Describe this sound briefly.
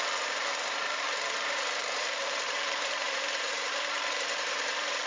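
Drill press running with a 3-inch Forstner bit boring a deep hole into a wooden block: a steady cutting noise over the motor's hum.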